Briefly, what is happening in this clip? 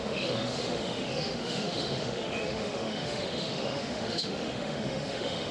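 Many caged finches and other small songbirds chirping and singing at once over a steady background din of a busy hall.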